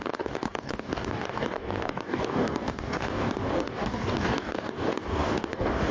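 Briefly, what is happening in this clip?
Fireworks display.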